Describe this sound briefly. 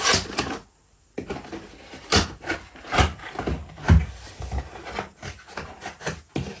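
Cardboard packaging being handled.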